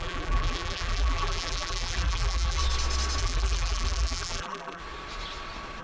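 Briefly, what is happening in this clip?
Coloured pencil shading on drawing paper: quick scratchy back-and-forth strokes in stretches.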